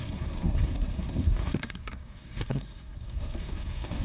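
Heavy rain on a moving car heard from inside the cabin: a steady hiss of rain and tyres on the wet highway over a low road rumble. A couple of sharp knocks come near the middle, the second the loudest.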